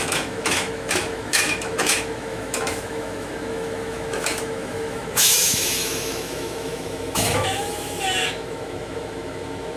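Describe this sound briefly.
Steady running noise inside an LIRR M7 electric railcar.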